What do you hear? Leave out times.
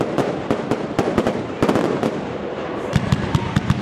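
Fireworks display.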